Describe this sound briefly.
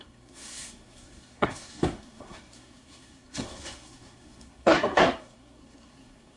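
Wooden stir stick ticking and scraping against the inside of a plastic cup as two-part epoxy resin is stirred: soft, rapid, irregular clicks over a steady low electrical hum.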